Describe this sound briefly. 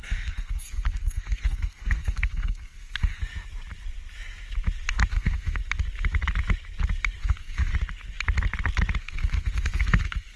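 Mountain bike ridden fast down a rough forest trail, with a loud, constant rattle from the action camera shaking in its mount over a low rumble from the ride.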